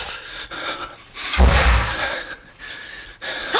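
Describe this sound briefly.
Heavy, gasping breathing close to the microphone, broken by three dull thumps as the camera is knocked about during rough play.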